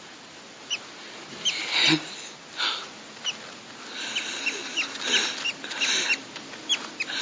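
Five-day-old budgerigar chick cheeping: short, thin, high peeps that drop slightly in pitch, scattered at first and coming more often from about halfway through.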